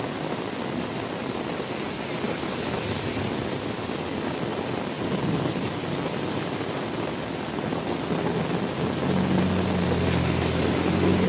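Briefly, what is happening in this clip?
Heavy rain falling steadily through a thunderstorm.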